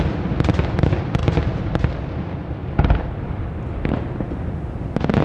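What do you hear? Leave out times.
Aerial fireworks display.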